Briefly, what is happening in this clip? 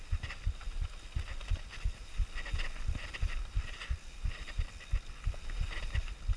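Nukeproof Mega mountain bike riding a rough downhill trail: a continuous, irregular low thumping and rumble as the bike and camera are shaken over bumps, with a hiss of tyre and wind noise over it.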